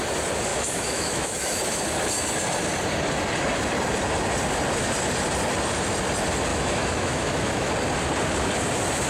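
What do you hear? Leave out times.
Freight train rolling past close by: a steady rumble and clatter of freight cars on the rails.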